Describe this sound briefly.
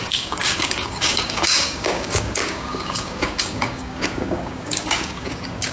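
Close-miked chewing and biting of braised pork trotter, heard as a constant run of short, irregular mouth clicks and smacks.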